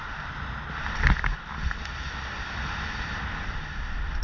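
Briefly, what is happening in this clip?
Mountain bike descending a dirt trail at speed: tyres rolling over packed dirt and a wooden boardwalk, with the bike clattering and knocking sharply over bumps. Wind rumbles on the microphone throughout.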